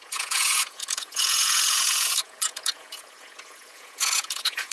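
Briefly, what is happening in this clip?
Irregular scraping and rubbing on bamboo as a bamboo rack is worked by hand: short scratchy strokes.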